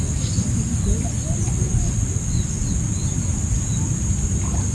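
A steady high drone of insects with scattered short bird chirps, over a constant low rumble.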